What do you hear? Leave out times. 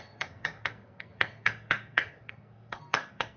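Steel spoon tapping the back of a halved pomegranate held cut-side down, knocking the seeds loose.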